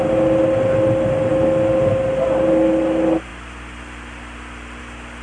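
Broadcast radio-loop background during a gap in the launch commentary: hiss with two steady tones. It cuts off abruptly about three seconds in, leaving a faint low hum.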